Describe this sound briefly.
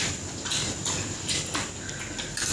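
People eating from plastic plates.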